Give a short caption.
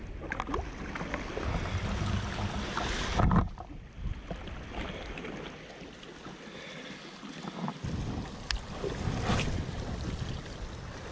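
Sea water sloshing and lapping at a rocky shore, with wind rumbling on the microphone in gusts and a few sharp clicks and knocks.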